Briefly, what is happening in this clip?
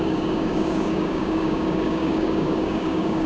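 Steady fan hum with one constant low tone running through it, unchanging throughout.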